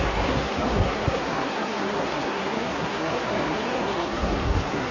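Fast, shallow mountain river rushing steadily over a rocky, stony bed.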